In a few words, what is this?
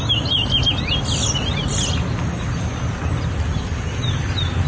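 songbird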